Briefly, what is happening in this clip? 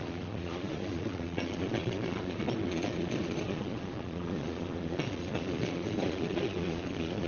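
Freight train's boxcars rolling past at steady speed: a continuous rumble of steel wheels on rail, with frequent clickety-clack clicks as the trucks cross rail joints.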